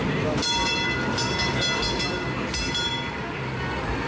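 Warning bell of a red heritage tram ringing in a rapid series of clangs, starting about half a second in and lasting about two and a half seconds, over the chatter of a pedestrian crowd.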